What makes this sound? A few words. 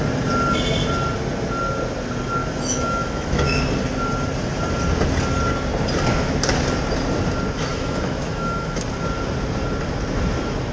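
excavator alarm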